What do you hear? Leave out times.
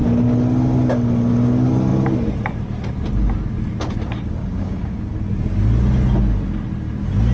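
Jeep Wrangler's engine idling.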